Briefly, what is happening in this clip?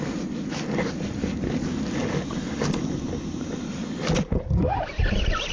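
Baitcasting reel being cranked to retrieve a topwater frog, heard as a steady low rumble with faint ticks over the chest-mounted camera's microphone.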